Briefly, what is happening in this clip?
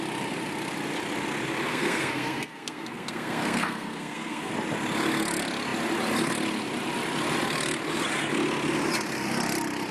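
Several small go-kart engines running at racing speed as the karts lap the track, swelling each time a kart passes close by.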